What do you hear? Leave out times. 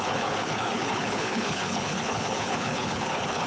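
Old two-stroke outboard motor running steadily while being fogged: fogging oil is sprayed into it and its fuel line is unhooked, so it is burning the last fuel in the carburetor.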